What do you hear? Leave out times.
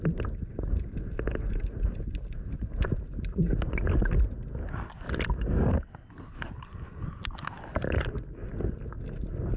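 Seawater sloshing and gurgling around a camera held at and below the surface, with a muffled low rumble and many irregular knocks and clicks from the water moving against it.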